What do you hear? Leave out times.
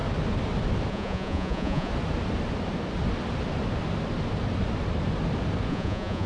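The Ézaro waterfall on the Xallas river, a 40 m drop over granite into a pool, rushing steadily.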